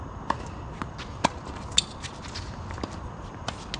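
Tennis ball pops on an outdoor hard court: three sharp strikes and bounces in the first two seconds, followed by fainter scattered clicks of players' footsteps, over a steady low outdoor rumble.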